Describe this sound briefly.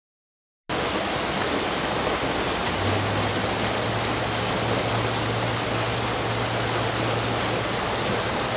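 Rushing water of a stream cascading over rocks.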